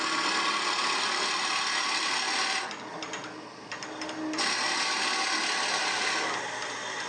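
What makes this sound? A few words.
lathe drilling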